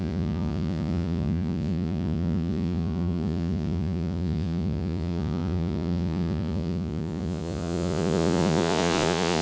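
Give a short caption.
A field of sprintcar engines rumbles at low, uneven revs while the cars circle under caution.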